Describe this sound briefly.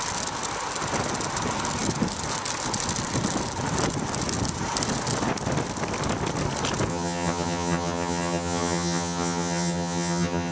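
Wind rushing over the microphone of a bicycle-mounted camera on a fast downhill run, with tyre noise and steady rattling and knocks from the homemade camera mount bouncing over the road.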